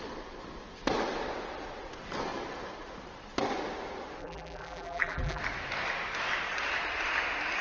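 Tennis rally: about five sharp racket-on-ball hits roughly a second apart, each echoing in a roofed hall. The point ends with a dull thud, followed by scattered applause from about four and a half seconds in.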